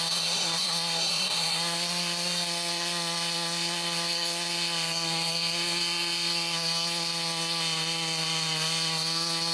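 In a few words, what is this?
chainsaw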